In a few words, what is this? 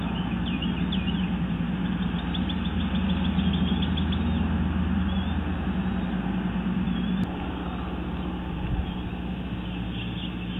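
ambient rumble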